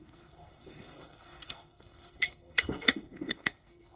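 Dishes and cutlery clinking: a quick run of sharp, ringing clinks in the second half.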